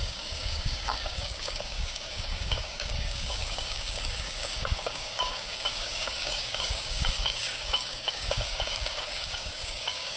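Onions frying in hot oil in a pan, a steady sizzle with scattered clicks and scrapes of stirring, over a low rumble. The sizzle drops away suddenly near the end.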